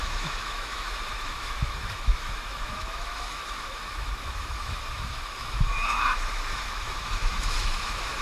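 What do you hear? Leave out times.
River rapids rushing and churning around a whitewater kayak, a steady rush of water with a low buffeting rumble. Scattered knocks and splashes come through it.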